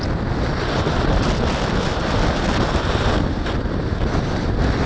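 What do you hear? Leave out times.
Strong wind blowing across the microphone, rising and falling in gusts.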